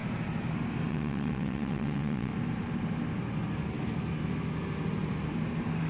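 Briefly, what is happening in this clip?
M1090 LMTV dump truck's diesel engine running with the dump hoist's hydraulic pump engaged to raise the bed.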